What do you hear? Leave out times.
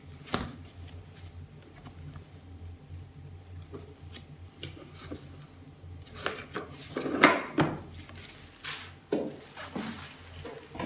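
Plastic wrapping rustling and crinkling as it is handled and pulled off a pasta maker.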